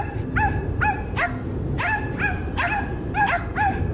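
A dog yapping over and over in a steady string of high-pitched barks, about two or three a second, each one rising and then falling in pitch.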